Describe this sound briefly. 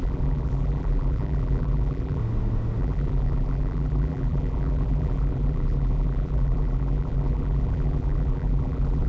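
Steady road and engine noise heard from inside a car's cabin while driving at highway speed on a wet, slushy road, with a constant low hum underneath.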